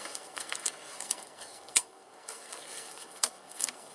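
Rummaging through a nylon backpack: scattered rustles and small clicks of gear being handled, with one sharp click about two seconds in.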